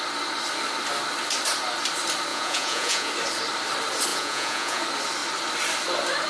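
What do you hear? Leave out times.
Steady classroom room noise heard through a lecture microphone, with faint voices in the background and a few small clicks.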